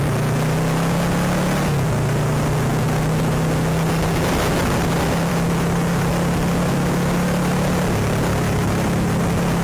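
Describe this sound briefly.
Kawasaki Versys 650's parallel-twin engine on the move.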